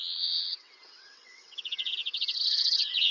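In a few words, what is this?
songbird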